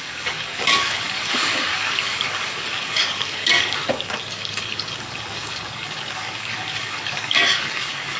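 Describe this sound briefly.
Water spinach sizzling in a hot metal wok while a metal spatula stirs and tosses it, with a few sharp knocks of the spatula against the wok.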